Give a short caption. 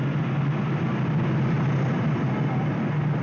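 KAI long-distance passenger train passing close by behind its diesel locomotive.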